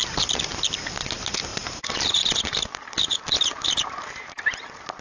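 Thin metal wires being pulled apart and laid out by hand on a wooden workbench: irregular rustling, scraping and light clicking of the wire strands, busiest from about one and a half to three and a half seconds in.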